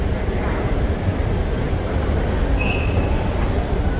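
Steady low rumble of a moving escalator, heard from on the escalator, mixed with the hum of a large station hall. A brief high squeak or beep comes about three seconds in.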